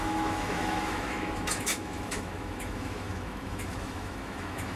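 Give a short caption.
Comeng A-class tram heard from the driver's cab.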